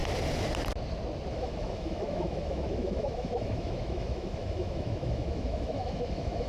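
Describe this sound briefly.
Steady rushing of water from Vernal Fall and the Merced River, a dense low noise with no distinct events.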